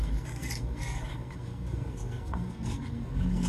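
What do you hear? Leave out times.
Scattered light clicks, taps and scrapes of small objects being handled, over a steady low hum.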